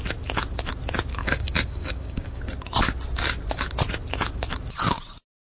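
Crisp crunching and crackling of raw salad (shredded cabbage and cilantro) being handled on a plate: many small irregular clicks, with a few louder crunches, that cut off abruptly near the end.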